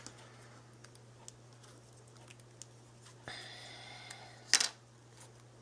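Light crafting handling sounds as hands work a small black cardstock frame and thread on a cutting mat: scattered soft clicks and rustles, a short scrape with a faint tone, then a sharp double clack just before four and a half seconds in as a small awl is set down on the mat.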